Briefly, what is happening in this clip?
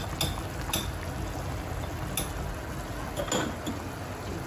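Pot of broth boiling on a gas stove burner.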